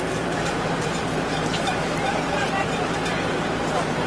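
Steady low engine hum in busy outdoor street ambience, with faint voices in the background.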